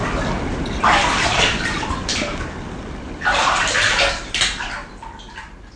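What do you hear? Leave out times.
Water sloshing and splashing.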